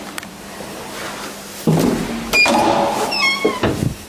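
Elevator doors being shut and closing: a rumble and clatter, then a high squeal that falls slightly in pitch, ending in a knock as the door comes to.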